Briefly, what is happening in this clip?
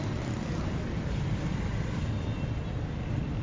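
Street traffic noise: a steady rumble of passing vehicles.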